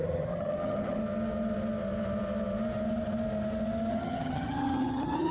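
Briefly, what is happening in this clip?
FPV freestyle quadcopter's brushless motors whining.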